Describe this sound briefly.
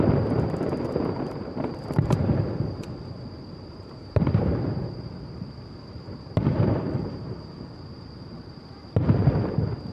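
Aerial firework shells bursting. There are separate booms that ring out and fade.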